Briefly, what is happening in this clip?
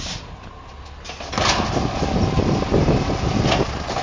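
Peterbilt 320 natural-gas garbage truck with an Amrep automated side-loader body, engine running as it pulls up to a curbside cart. Repeated clunks and knocks come from the truck and its arm.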